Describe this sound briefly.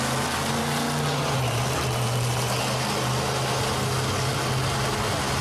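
Monster truck engine running loud and steady as the truck maneuvers at low speed.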